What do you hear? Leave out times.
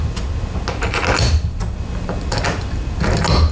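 Solid V-wheels for a CNC router gantry being set one at a time onto the bolts and spacers of the metal gantry plate, each landing with a short click. About half a dozen clicks, spaced irregularly.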